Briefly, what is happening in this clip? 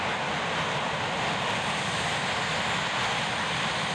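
English Electric Lightning F6's Rolls-Royce Avon turbojets running loud on the ground.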